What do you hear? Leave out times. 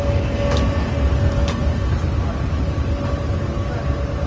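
Tram running on its rails, heard from inside the car: a steady low rumble of wheels and track with a held whining tone over it and a few short clicks.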